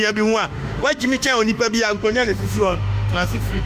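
A man talking fast in a street, with traffic behind him; a steady low engine drone from a nearby motor vehicle comes in a little past halfway and carries on under his voice.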